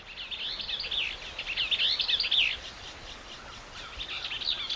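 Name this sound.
songbird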